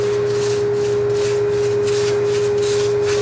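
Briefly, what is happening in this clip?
Large paintbrush scrubbing paint into the grout lines of a brick fireplace: a quick run of short scratchy strokes with brief pauses, over a steady humming tone.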